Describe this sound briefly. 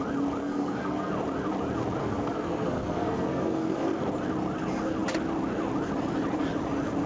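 Police squad car siren sounding continuously in a fast, repeating rise and fall during a high-speed pursuit, over the steady note of the car's engine running hard and road noise.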